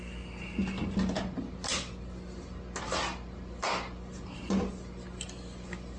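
Irregular sharp knocks and clacks, about six of them, the loudest about one and a half and three and a half seconds in, as a cordless chainsaw's plastic body is handled and lifted. The saw is not running. A faint steady low hum lies beneath.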